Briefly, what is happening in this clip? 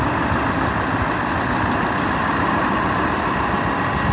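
Scania R560's V8 diesel engine running as the tipper truck and its dump trailer drive at low speed.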